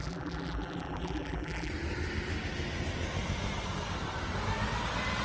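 A heavy machine's engine running steadily. Near the end it grows a little louder and a steady whine comes in over it.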